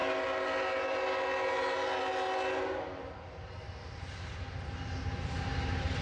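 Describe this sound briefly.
Norfolk Southern diesel locomotive air horn sounding three blasts as a coal train approaches a diamond crossing.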